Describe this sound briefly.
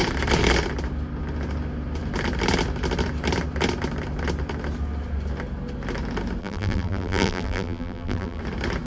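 Dennis Trident 2 double-decker bus with Alexander ALX400 body, heard from inside while under way.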